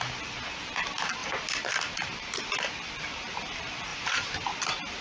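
Computer keyboard keys clicking as a photo caption is typed, in an irregular run of taps and then a few more taps near the end.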